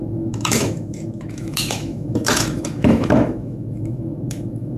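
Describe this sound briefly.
Sharp clicks and snaps of small metal hand tools working on a circuit board while an old resistor is taken off it.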